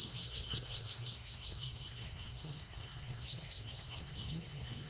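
A steady, high-pitched insect drone, with runs of rapid short falling chirps coming and going over it.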